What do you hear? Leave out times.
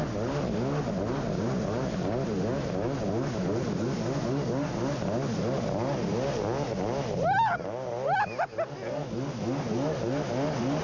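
Kawasaki JS550SX stand-up jet ski's two-stroke twin engine, exhaling through a Coffman half-pipe exhaust, running hard under way with its revs wavering up and down.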